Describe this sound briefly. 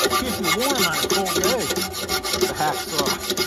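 Hacksaw sawing through a rusted steel muffler-clamp bolt, a steady back-and-forth rasp of the blade in metal.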